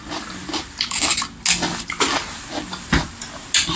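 A person chewing crisp raw cabbage leaves, with irregular crunches; the loudest come about one and a half seconds in and just before the end.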